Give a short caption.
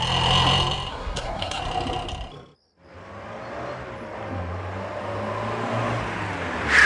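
A car approaches.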